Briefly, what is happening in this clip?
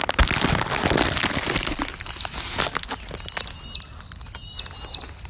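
A KitKat wrapper crinkling and tearing as the bar is unwrapped.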